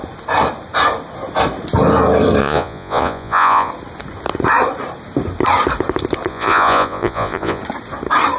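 Pitbull-Labrador mix dog playing rough with a rubber Kong bone: a run of short, noisy play growls about every half second to a second, with small clicks from the toy and a knock near the end.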